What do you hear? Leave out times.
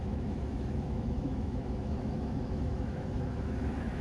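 Steady engine and road rumble heard inside a vehicle's cab while cruising on a motorway, with a few faint rushing swells.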